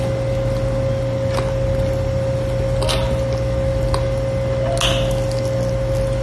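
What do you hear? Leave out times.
A man eating grilled chicken and rice by hand: wet chewing and mouth sounds, with a few sharp clicks and smacks.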